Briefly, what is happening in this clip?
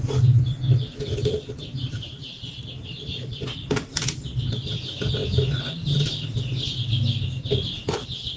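Small clicks and taps of hand work with a soldering iron on an amplifier's heatsink and transistor leads.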